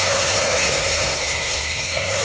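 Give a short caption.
A heavy diesel engine on a construction site.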